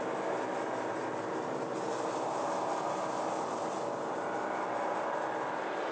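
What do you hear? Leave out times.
Steady crowd chatter: many people talking at once, blending into one continuous babble.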